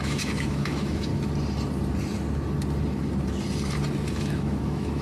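Steady low hum of a car idling, heard from inside the cabin, with a few soft clicks from a person chewing a mouthful of cookie.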